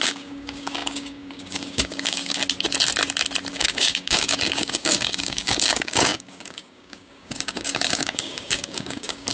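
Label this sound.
card wrapper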